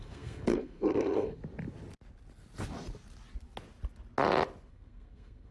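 A woman breaking wind: a few short farts, the loudest about four seconds in.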